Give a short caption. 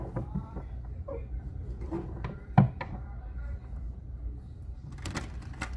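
A deck of tarot cards shuffled by hand.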